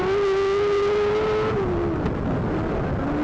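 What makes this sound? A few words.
race car engine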